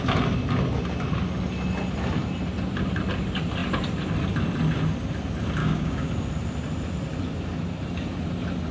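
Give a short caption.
Sumitomo SH350-6 hydraulic excavator working bauxite ore, its diesel engine running steadily under irregular clanks and knocks of the bucket and material.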